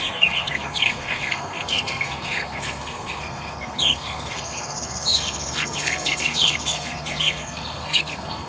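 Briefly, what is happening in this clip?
Purple martins chirping and chattering at their colony: many short, quick, falling calls overlapping one another.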